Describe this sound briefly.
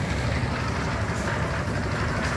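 An engine running steadily, a continuous low rumble with no rises or breaks.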